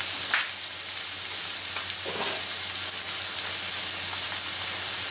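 Sliced bitter gourd and onions sizzling in a pan over high heat, with a little water just added, making a steady hiss.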